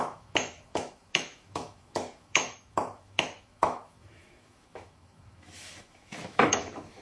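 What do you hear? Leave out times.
Pestle pounding seeds in a small hand-held mortar.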